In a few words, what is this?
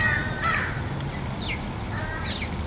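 bird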